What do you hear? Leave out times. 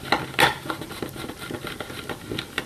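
Light clicks and taps of plastic diffuser parts being handled as the new ceramic disc and its wires are pressed into place in the well.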